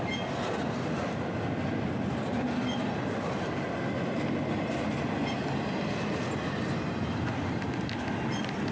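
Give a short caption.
Double-stack intermodal container well cars rolling past, steel wheels clicking over the rail joints in a steady, continuous run.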